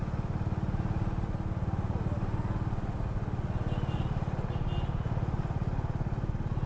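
Vehicle engine running steadily on the move, a constant low engine sound with road noise and no change in pace.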